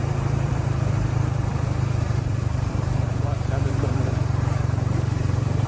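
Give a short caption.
A vehicle's engine running steadily as it travels, with wind noise on the microphone.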